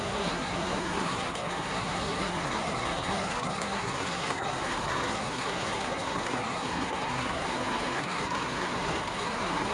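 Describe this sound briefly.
Diesel coach engines idling at close range, a steady, even noise with a constant low hum.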